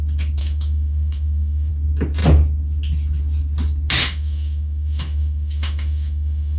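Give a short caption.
Shears snipping through the tough, woody stems of antler reishi mushrooms: four sharp snips at irregular intervals, with fainter clicks and crackles of the mushrooms being handled between them. A steady low hum runs underneath.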